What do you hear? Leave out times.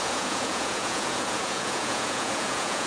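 Muddy floodwater of a river in spate, rushing steadily with a continuous heavy noise.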